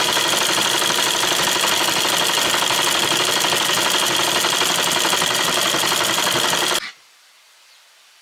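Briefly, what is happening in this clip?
Old black mechanical sewing machine stitching at speed.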